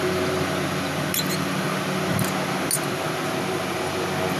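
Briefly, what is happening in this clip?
A small metal spoon clinking against stainless-steel bowls while scooping corn kernels.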